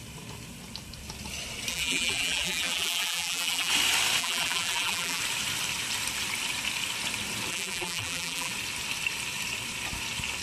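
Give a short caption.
Yogurt-marinated chicken sizzling as it goes into hot oil with fried onions in a metal pot.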